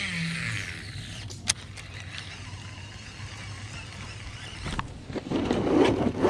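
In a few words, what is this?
fishing reel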